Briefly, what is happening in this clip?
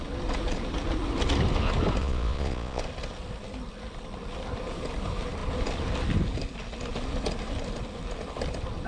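Bicycle tyres rumbling and rattling over a gravel road, with wind buffeting the microphone. Late on come two short high beeps.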